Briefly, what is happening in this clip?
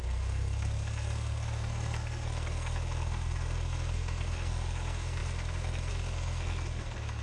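Cessna 172R's engine and propeller droning steadily, heard inside the cockpit.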